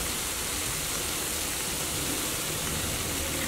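Tomato-onion masala and oil frying in a stainless steel pan: a steady, even sizzling hiss.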